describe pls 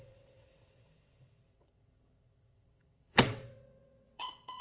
NAGRA IV Recorder
This is a recording of all the mechanical parts of a NAGRA IV audio recorder. Mechanical parts, sound of the magnetic tape ect...
Recorded with a Neumann TLM103